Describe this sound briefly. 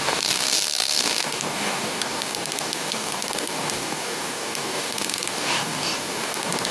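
Handling noise from an angler working a fly rod and line.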